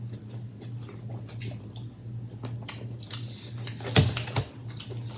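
Close-up mouth sounds of people chewing seafood boil, with wet smacking and small clicks over a steady low hum, and a louder sharp knock about four seconds in.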